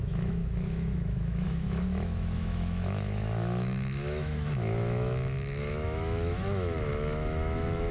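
Suzuki Raider 150's single-cylinder four-stroke engine, bored out to 167cc with a 66 mm piston kit and still in break-in, pulling away under acceleration. The engine note climbs in pitch and drops at upshifts about four and a half and six and a half seconds in and again near the end.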